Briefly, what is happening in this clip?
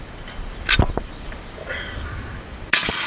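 Shotgun shots at field targets.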